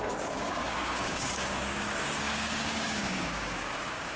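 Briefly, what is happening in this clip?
Volvo 7900 hybrid city bus pulling away close by.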